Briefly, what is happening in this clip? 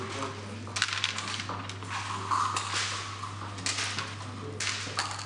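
Plastic backgammon checkers clacking and sliding on a wooden board, with dice being rolled, in a quick run of clicks and knocks over a steady low hum.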